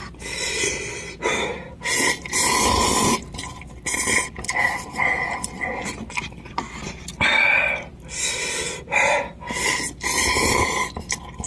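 Slurping and chewing cup ramen noodles, with several noisy slurps and huffs of breath and quieter chewing between.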